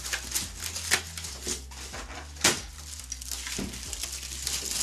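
Clear plastic bag crinkling and rustling as a monitor stand is handled and pulled from it, with scattered clicks and knocks of plastic parts and packaging; one sharp knock about two and a half seconds in.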